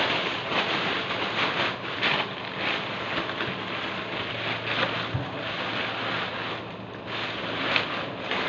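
Thin plastic bag rustling and crinkling irregularly as a bundle of long green stalks is pushed into it.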